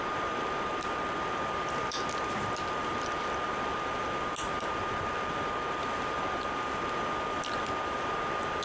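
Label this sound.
mouth sounds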